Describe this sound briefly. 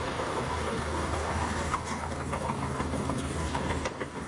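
Heavy diesel earthmoving machinery running steadily under load.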